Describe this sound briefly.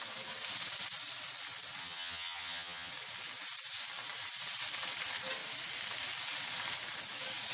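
Napa cabbage sizzling in hot vegetable oil in a cast-iron skillet while it is stir-fried and turned with a spatula. The hiss is steady and swells and eases as the leaves are moved.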